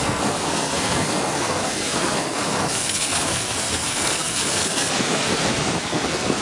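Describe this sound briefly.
Hurricane wind and driving rain, a steady rush of noise with wind buffeting the microphone. The sound changes abruptly a few times.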